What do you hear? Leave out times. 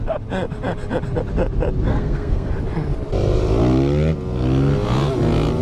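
KTM 65 two-stroke dirt bike engine under hard acceleration, its pitch climbing through each gear and dropping at each shift.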